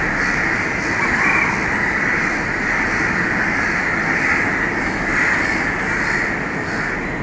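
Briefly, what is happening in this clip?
Many crows cawing at once, their calls overlapping into a continuous chorus.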